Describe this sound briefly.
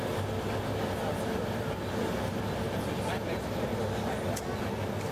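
Steady low roar of a glassworks furnace and its blowers, with a faint constant hum and a murmur of voices underneath.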